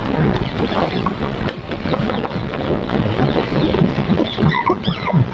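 Birds chirping and calling, with a quick run of chirps about four and a half seconds in, over the low murmur and shuffling of a gathered crowd.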